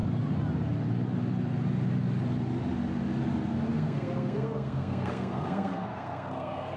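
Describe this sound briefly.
Several demolition-derby minivan engines running hard together, revving up and down several times as the vans push and ram each other.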